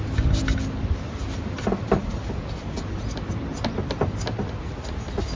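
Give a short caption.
Towel rubbing and scrubbing over the bare engine of a STIHL FS250 brush cutter, with scattered light clicks and taps as it is handled, over a low rumble.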